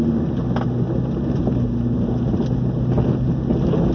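Off-road truck's engine running steadily at low speed, heard from inside the cab, with a couple of sharp knocks and rattles from the truck jolting over the rough dirt trail.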